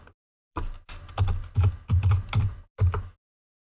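Computer keyboard being typed on: an irregular run of keystrokes lasting about two and a half seconds.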